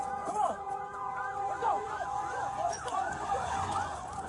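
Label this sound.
siren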